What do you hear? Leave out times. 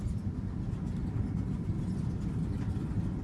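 Boeing 767's Pratt & Whitney PW4000 engines and the runway rollout heard from inside the cabin over the wing.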